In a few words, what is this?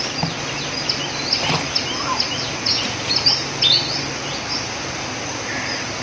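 animal chirp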